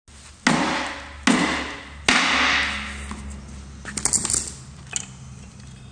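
Three sharp metal knocks about a second apart, each ringing out briefly, then a quick run of lighter metallic clinks as an aluminium case section of a Mazda FD RX-7 transmission is worked loose and lifted off the gear stack.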